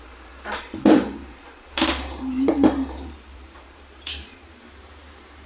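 Small plastic craft items, a paint jar and a clear plastic ruler, picked up and set down on a hard tabletop: about four sharp knocks and clatters, the loudest about half a second in.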